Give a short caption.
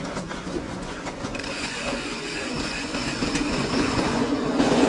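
Mountain bike rolling along a paved trail: tyre rumble and rattle with scattered clicks.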